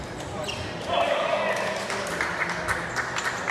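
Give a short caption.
Foot-shuttlecock rally in a sports hall: sharp taps of the shuttlecock being kicked and brief high squeaks of shoes on the court floor, with players' voices.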